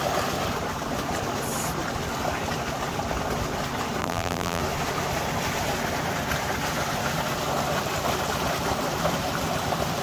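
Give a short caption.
Water gushing steadily from a large pipe outlet into a concrete tank, with a constant rushing splash as it hits the water below.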